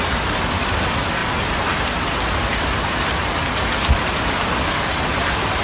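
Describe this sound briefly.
Steady background hiss with a few isolated sharp clicks.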